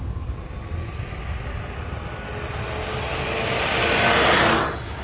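BlueTran Lightning dual-motor electric scooter riding past: motor whine and tyre noise grow louder as it approaches, peak about four seconds in, then drop off quickly as it passes.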